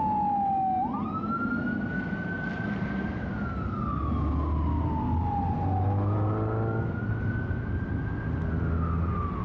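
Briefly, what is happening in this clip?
Fire rescue truck siren wailing: each cycle jumps up quickly.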